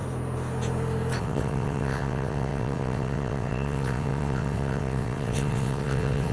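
A steady low engine-like hum with faint scattered clicks and ticks over it, fading out at the very end.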